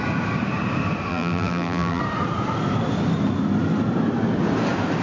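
Suspended looping roller coaster train running on its steel track: a steady rumble with faint, drawn-out whines that rise and fall in pitch.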